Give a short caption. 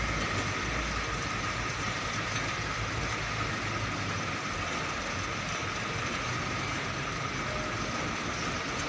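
Heavy diesel trucks running in a yard, a low steady engine rumble.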